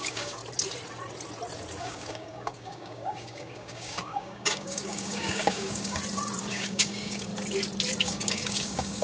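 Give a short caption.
Kitchen tap running and splashing into a sink during washing-up.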